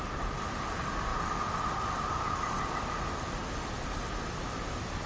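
Insects, such as crickets, chirping in a steady high chorus that pulses about two to three times a second, with a steady lower tone beneath.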